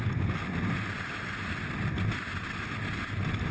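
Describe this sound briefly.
Freefall wind rushing and buffeting over a helmet-mounted camera's microphone, a loud steady rumble.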